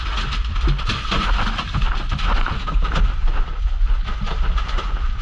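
Small fishing boat's engine running with a steady low rumble, with irregular knocks of water and handling against the hull.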